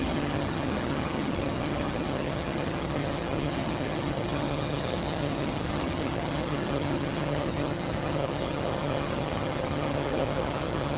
Riehl, Cologne, Germany - Riding to work
Riding with the tram. Every morning the same routine: the well known slight permutation of known faces, places, sounds: always the same and yet slightly different in arrangement and actual occurance (if that's a word). I walk the same way, take a variation of seats in the front of the tram, where every morning more or less the same faces sit: students, kids, office worker, craftsmen, tired, reading, copying homework. The sounds are familiar and yet always slightly different, unique in the moment.